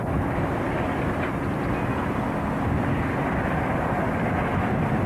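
Steady drone of distant diesel locomotive engines running in a yard, with a faint low hum held throughout.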